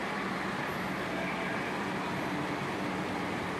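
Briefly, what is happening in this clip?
Steady, loud din of an indoor water park: running water and many distant voices echoing together, over a steady low hum.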